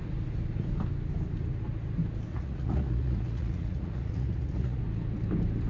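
Car engine running at low speed, heard from inside the cabin, as the tyres roll slowly over a rough, puddled gravel track, with scattered small clicks from stones under the wheels.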